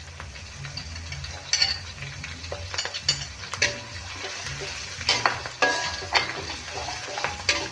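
Sliced green chilies, garlic and shallots sizzling in hot oil in a wok while a metal spatula stirs them, scraping and clinking against the pan. The scrapes come more often from about five seconds in.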